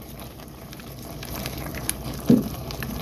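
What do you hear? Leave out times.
Macaroni and ground meat simmering in a skillet: a steady low bubbling, with a handful of sharp knocks.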